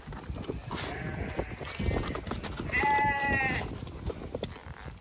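A sheep bleats once, about two and a half seconds in, a short wavering call. Low scuffling and rustling run underneath.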